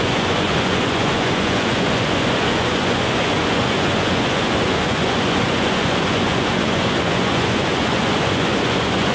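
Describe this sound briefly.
Broad waterfall cascading over rock ledges into whitewater below: a steady, even rush of water that does not change.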